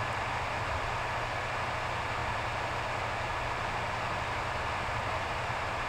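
Steady faint hiss with a low hum underneath: background room noise picked up by a microphone, unchanging throughout.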